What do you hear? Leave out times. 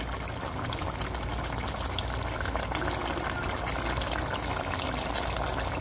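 A pot of curry chicken bubbling in its gravy.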